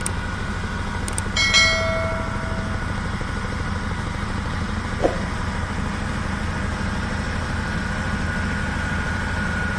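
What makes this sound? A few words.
road roller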